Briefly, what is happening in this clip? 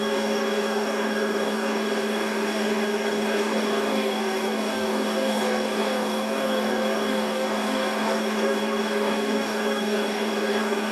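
Tractor-driven farm feed machinery running steadily: a constant engine drone with a strong steady hum.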